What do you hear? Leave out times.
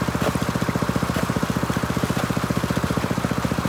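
Small gasoline engine of a water pump running steadily, with water washing through a high banker sluice and scattered small clicks.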